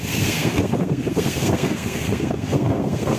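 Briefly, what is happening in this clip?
Wind buffeting the microphone from a moving boat, over the steady rush of sea water.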